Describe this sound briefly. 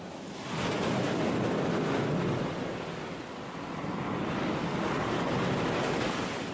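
Ocean surf washing onto a sandy beach.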